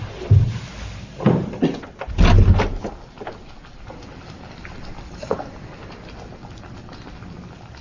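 A few soft thumps and knocks, as of doors and things being moved about a room. The loudest comes about two seconds in, with quiet room sound between them.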